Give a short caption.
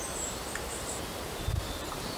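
Small woodland songbirds calling.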